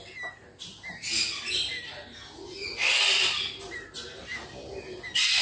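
Cockatiel chicks giving raspy, hiss-like calls in three loud bursts, the loudest about three seconds in, with faint short chirps between them.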